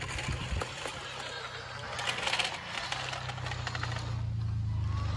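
Small electric gear motors of an RC model construction machine whirring with a steady low hum, with scattered clicks and scraping of soil; the hum grows louder near the end.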